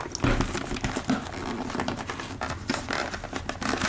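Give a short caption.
Hands rustling and rubbing against the fabric liner and foam padding inside a Ski-Doo BV2S snowmobile helmet, with irregular crinkling and scraping. A few sharper knocks stand out.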